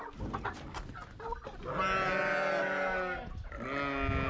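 Sheep bleating twice: one long call about two seconds in, then a shorter one just after.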